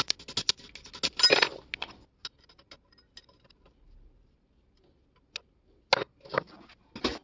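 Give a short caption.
Steel parts of vintage three-blade grass shears clinking, rattling and scraping as they are handled and worked on by hand.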